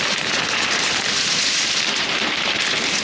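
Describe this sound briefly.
Mountain bike tyres rolling over a dirt forest trail strewn with dry fallen leaves: a continuous crackling rustle of crushed leaves and grit.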